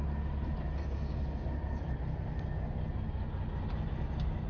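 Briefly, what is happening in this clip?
Semi-truck diesel engine heard from inside the cab, pulling through the gears of a 13-speed manual transmission. Its pitch drops and builds again at each shift.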